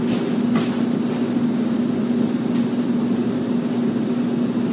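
Room tone: a steady mechanical hum with a faint hiss, and a few faint knocks in the first second and a half.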